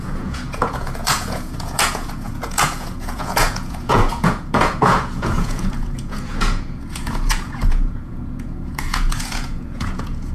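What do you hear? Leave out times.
Hands opening a Leaf Ultimate Hockey card box and handling its contents: irregular clicks, taps and rustles of cardboard, wrapping and plastic card holders.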